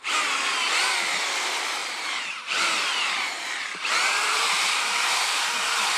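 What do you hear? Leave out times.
Handheld electric paddle mixer churning a sawdust mix in a plastic bucket, its motor whining with shifting pitch.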